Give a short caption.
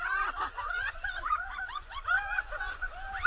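A group of people laughing together, many voices overlapping.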